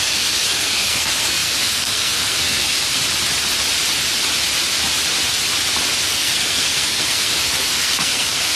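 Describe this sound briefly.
Steady rainfall: an even hiss with a few faint drop ticks.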